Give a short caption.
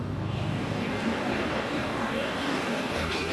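City street ambience.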